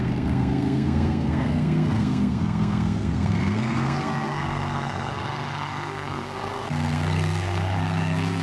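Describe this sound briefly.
Lifted mud trucks' engines revving hard through a mud pit, rising and falling in pitch over and over as the drivers work the throttle, with dirt spraying from the tires. The sound changes abruptly several times as one truck gives way to another.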